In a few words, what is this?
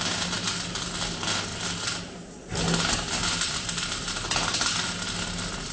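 MIG welder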